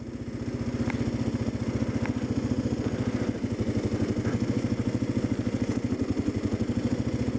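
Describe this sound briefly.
Motorcycle engine running steadily as it is ridden.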